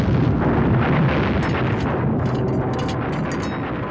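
Earthquake rumble: a continuous low rumbling while plates and mugs on a shelf rattle and clink. The clinks come thick and fast from about one and a half seconds in.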